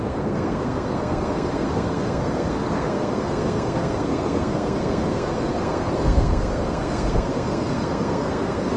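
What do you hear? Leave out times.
Steady rush of flowing river water, with wind buffeting the microphone.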